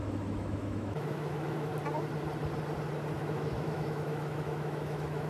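A steady low mechanical hum with no speech; its pitch steps up abruptly about half a second in.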